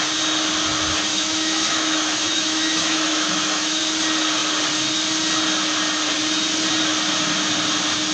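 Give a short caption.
Drum-type canister vacuum cleaner running steadily, its hose nozzle being worked over a padded upholstered pouffe; a constant hum under a rushing hiss.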